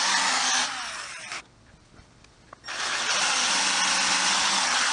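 12-volt handheld polisher spinning its pad on motorcycle paint, a steady whir with the hiss of the pad. About a second in it winds down with falling pitch and stops for just over a second, then starts again and runs steadily.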